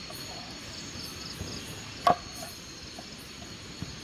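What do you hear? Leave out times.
Long knife chopping fish on a wooden cutting board.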